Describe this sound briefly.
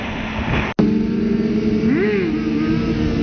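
Motorcycle engine revving up and running at speed on the street, its pitch slowly rising and falling as the throttle changes.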